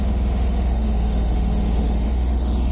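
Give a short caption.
Massey Ferguson 1020 compact tractor's diesel engine running steadily, heard close up from the tractor, with small shifts in pitch as it drives and works the front loader through snow.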